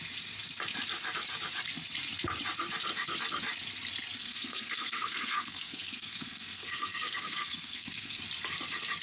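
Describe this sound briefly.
Stone grinding against the edge of a sharpening water stone in repeated back-and-forth strokes, beveling the edge and wearing away chips.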